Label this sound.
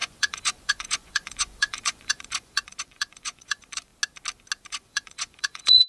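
watch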